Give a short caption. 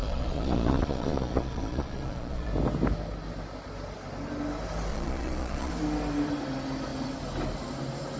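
JCB excavator's diesel engine running steadily, its pitch shifting as the hydraulics work.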